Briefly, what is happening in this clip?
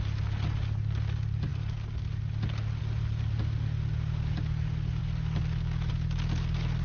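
Heavy rain pelting a car's windshield and roof, heard from inside the car.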